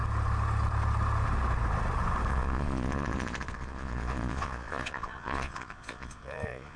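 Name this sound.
aircraft engine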